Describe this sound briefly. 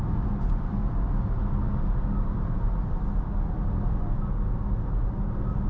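Steady tyre and wind noise inside the cabin of a Kia EV6 electric car cruising at motorway speed, mostly a low rumble of the tyres on the road.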